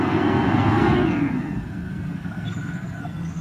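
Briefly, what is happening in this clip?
Peterbilt 320 garbage truck with an Amrep automated side-loader body working carts down the street.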